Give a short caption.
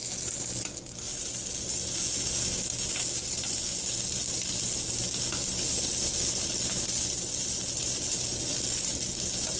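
Bacon wrapped around a grilled cheese sandwich sizzling in a frying pan as it is seared on its edge, with scattered small pops of spitting fat.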